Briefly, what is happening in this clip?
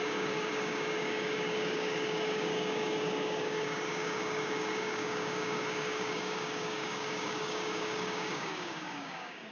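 Hoover WindTunnel upright vacuum cleaner running on a shag carpet, a steady motor whine over the rush of air.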